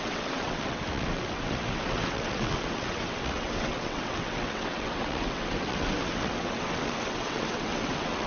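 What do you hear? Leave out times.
Surf and wind: a steady rushing wash of waves, with wind buffeting the microphone in an uneven low rumble.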